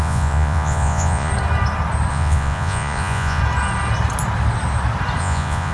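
Outdoor ambience: a steady low rumble with short, faint high chirps scattered through it.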